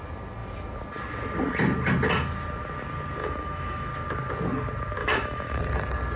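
A few scattered clicks and knocks from X-ray equipment being handled, the sharpest about five seconds in, over a faint steady hum.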